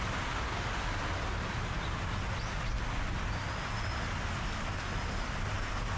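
Steady outdoor wind rumble on the microphone over a hiss of background noise, with a few faint high bird chirps about two and a half to four seconds in.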